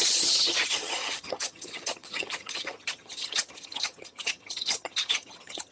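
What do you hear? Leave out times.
Biting and tearing into a sauce-coated fried chicken drumstick close to the microphone.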